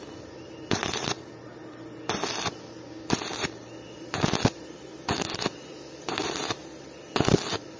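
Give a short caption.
Stick (shielded metal arc) welding on a steel pipe joint.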